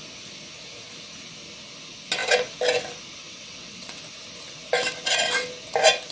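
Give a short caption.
Spoon scraping and clinking against a metal frying pan and steel stockpot as fried onion and tomato paste is scraped into a pot of soup broth: short clinks and scrapes in scattered bursts.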